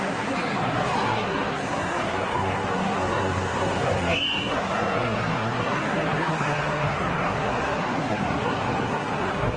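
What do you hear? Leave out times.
City street traffic: cars and buses passing, their engine hum swelling and fading as each goes by.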